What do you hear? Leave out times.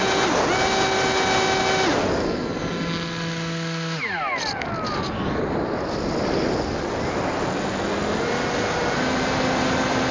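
Electric motor and pusher propeller of a Bixler 1.1 RC plane, picked up by the onboard camera.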